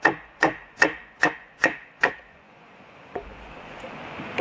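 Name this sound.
axe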